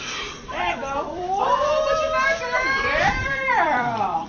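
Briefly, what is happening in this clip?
High-pitched, wordless child's voice.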